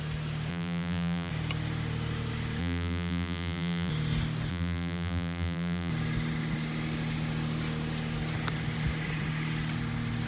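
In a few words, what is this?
engine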